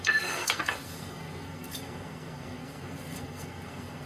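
Kitchenware clattering on a stainless steel counter: a quick run of knocks and rattles in the first second, then a steady low hum.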